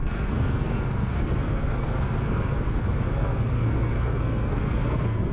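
Bajaj Dominar 400's single-cylinder engine running steadily at cruising speed, with wind and road noise.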